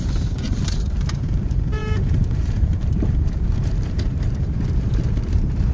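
Road noise inside a moving car's cabin: a steady low rumble of engine and tyres, with scattered light knocks. A brief pitched beep comes about two seconds in.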